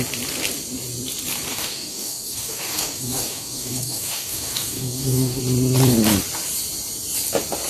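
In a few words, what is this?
animal call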